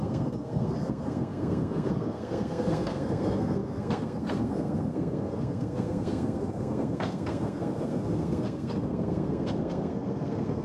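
Seaton Tramway open-top tram running along its track, a steady rumble of wheels on rail with a few sharp clicks as the wheels pass over rail joints.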